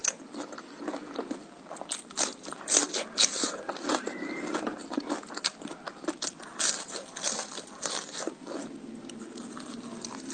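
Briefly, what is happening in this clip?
Close-miked biting and chewing of crispy fried shrimp coated in chili sambal, eaten with rice by hand. An irregular run of crisp crunches with chewing between them.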